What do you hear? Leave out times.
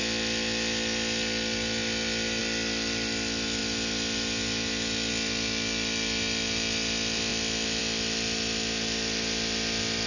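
Gravity-feed paint spray gun hissing steadily as it sprays single-stage paint.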